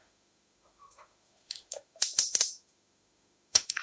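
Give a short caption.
Small glitter and sprinkle containers being handled over trays of slime: many short clicks and taps of caps, corks and lids.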